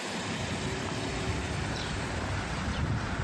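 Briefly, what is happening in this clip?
Outdoor ambience.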